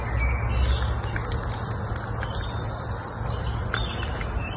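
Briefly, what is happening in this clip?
Small birds chirping on and off over a steady rushing noise with a deep low rumble.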